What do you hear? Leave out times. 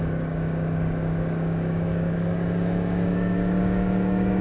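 Stock Yamaha MT-10's crossplane inline-four engine and exhaust pulling steadily on the move.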